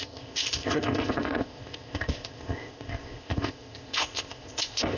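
A string of light clicks and taps with some rubbing and rustling, from small plastic blocking pieces being handled and fitted around a pistol on a workbench.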